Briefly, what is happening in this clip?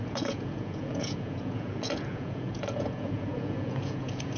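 Handling sounds at a soldering bench: a few sharp clicks and taps as the XLR connector in its helping-hands clamp and the solder wire are moved.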